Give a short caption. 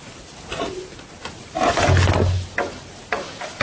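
Handling noises aboard an inflatable boat: scattered light clicks and knocks.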